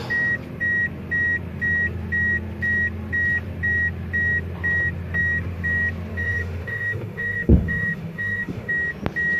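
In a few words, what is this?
car chime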